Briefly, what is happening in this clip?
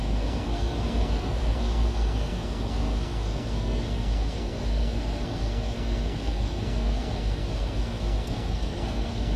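Two Goodman air-conditioner condensing units running together: a steady low hum and rumble.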